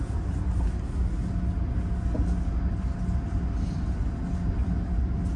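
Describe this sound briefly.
Steady low drone of a ferry's machinery, heard from inside a passenger deck, with a faint steady hum over it.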